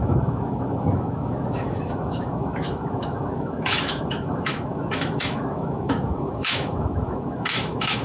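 Sharp plastic clicks from a handheld LEGO-brick toy gun being worked, about ten of them at uneven intervals starting about four seconds in, over a low rumble of handling.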